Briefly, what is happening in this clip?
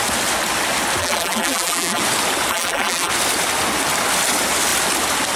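Several swimmers swimming freestyle laps, their arm strokes and kicks splashing and churning the pool water in a steady wash of noise.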